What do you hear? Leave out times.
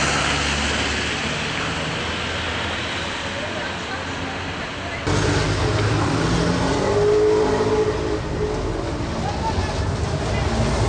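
Street sound: cars and a truck driving past, with people talking in the background.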